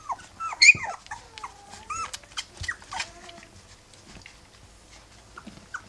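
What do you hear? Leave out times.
Three-week-old rough collie puppies whimpering and squeaking while they nurse: short, sliding cries in scattered runs, with soft clicks between them.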